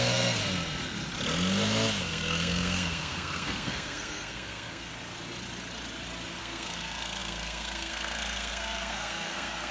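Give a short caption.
Gas backpack leaf blower running at high throttle.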